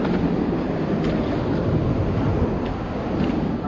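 Ocean surf washing over rocks, a steady rushing noise, mixed with wind buffeting the microphone.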